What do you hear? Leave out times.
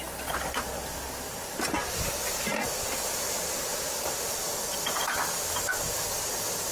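Aluminium cooking pot, lid and metal ladle clinking.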